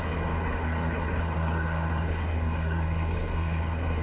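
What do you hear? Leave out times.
Helicopter running on the ground with its rotor turning as it taxis across the apron: a steady, loud hum of rotor and turbine engines.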